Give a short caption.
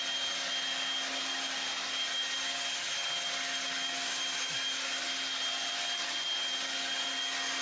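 Stihl BGA 57 battery-powered leaf blower running steadily at full speed, a motor whine over the rush of air.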